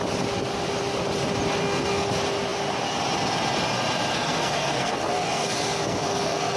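CNC wood router running: its HSD spindle and dust-extraction blower give a steady rushing noise with a constant hum, getting a little louder about halfway through.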